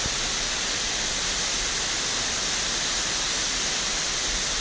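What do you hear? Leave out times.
Waterfall pouring over rock ledges.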